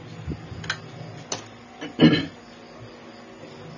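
A few light, sharp clicks and taps of laptop parts being handled during reassembly, with a brief voice-like sound about two seconds in.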